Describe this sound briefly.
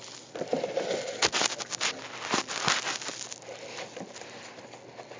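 Clear plastic blister packaging crackling and crinkling as it is pulled off the cardboard backing of a toy truck pack.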